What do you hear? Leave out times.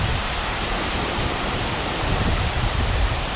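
Large waterfall: a steady, loud rush of falling water close by.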